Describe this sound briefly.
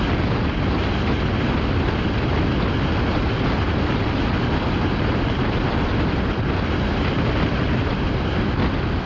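Steady road noise of a car driving at freeway speed: tyre and wind noise, heaviest in a low rumble, with no changes or distinct events.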